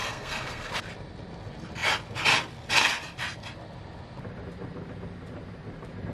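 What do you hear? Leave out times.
Kitchen food-prep sounds.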